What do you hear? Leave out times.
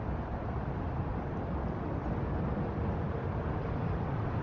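Steady low rumble of road traffic on a busy highway bridge.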